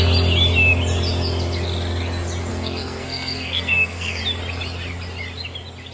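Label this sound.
background music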